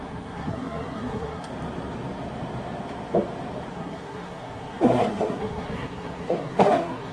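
Semboku 5000 series electric train running, heard from inside the front car: a steady rumble of wheels on rail, with loud clacks over the rail joints from about three seconds in, bunched together near the end.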